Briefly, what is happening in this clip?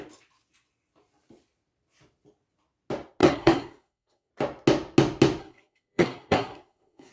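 Wooden dresser drawer knocked and handled while its knob and keyhole hardware are fitted: a few light clicks, a short scrape.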